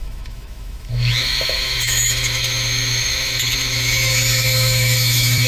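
A Dremel rotary tool switches on about a second in and runs at a steady speed, trimming the metal bracket of an LED headlight bulb.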